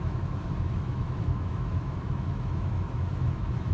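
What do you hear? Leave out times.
Steady low rumble of a car cruising at highway speed, heard from inside the cabin: tyre and road noise with the engine underneath, and a faint steady whine above it.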